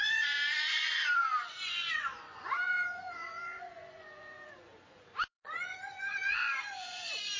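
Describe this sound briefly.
Angry cat yowling: a series of long, drawn-out caterwauls that waver and slide down in pitch. The calls are separated by abrupt, dead-silent gaps where the recording is cut.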